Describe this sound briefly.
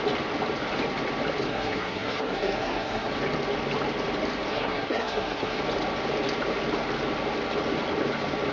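Steady bubbling and gushing of HHO (oxyhydrogen) gas streaming up through water in a glass tank from a diffuser at the bottom.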